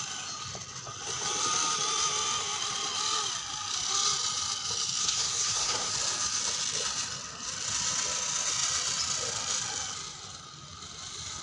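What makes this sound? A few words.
RC car motor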